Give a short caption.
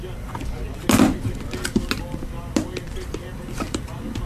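Hard plastic trading-card cases clicking and tapping as they are set down and slid against each other on a cardboard box: a handful of short, sharp clicks.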